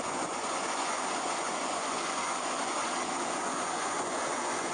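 Bell 206 JetRanger helicopter running close by: steady, loud turbine and rotor noise with a fast, even beat from the main rotor.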